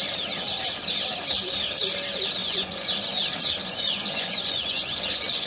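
A dense chorus of baya weavers chattering: many quick, high, overlapping down-sweeping chirps with no break, and a few lower calls from another bird underneath about one and a half seconds in.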